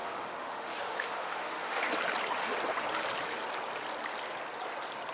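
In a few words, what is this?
waves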